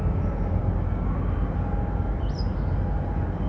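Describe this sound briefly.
Harbour background noise: a steady low rumble, with a faint steady whine and short high chirps scattered through.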